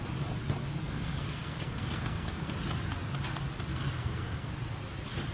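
Steady low rumble of street traffic, with a few short slaps as paratha dough is flattened by hand.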